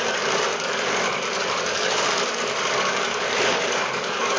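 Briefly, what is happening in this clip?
Sewing machine on a DIY CNC quilting frame stitching continuously, its needle running at a steady rapid rate as the frame guides it through a quilting pattern.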